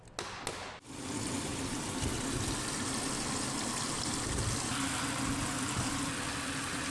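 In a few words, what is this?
water tap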